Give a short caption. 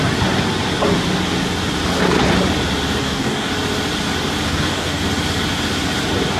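Komatsu demolition excavator running, its engine note shifting several times.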